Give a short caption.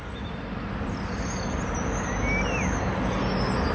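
Outdoor street ambience fading in from silence: a steady low rumble of traffic.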